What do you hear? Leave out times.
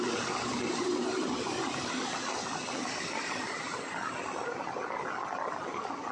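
Heavy rain falling on a city road, a steady rushing hiss, mixed with traffic on the wet surface.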